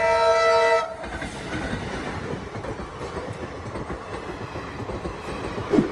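Locomotive horn of an Indian Railways passenger train sounding a loud multi-tone chord that cuts off about half a second in, followed by the steady rumble and clatter of the coaches running past. A brief falling tone comes about five and a half seconds in.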